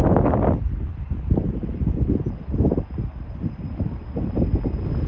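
Gusty wind buffeting the microphone, an uneven low rumble that rises and falls.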